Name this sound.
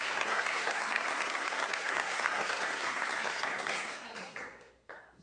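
audience applause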